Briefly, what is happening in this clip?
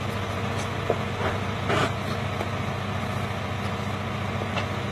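Steady low background hum.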